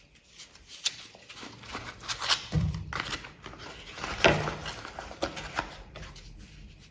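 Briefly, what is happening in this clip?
Fresh green corn husks being pulled and torn off the ears by hand: faint, irregular crisp tearing and rustling.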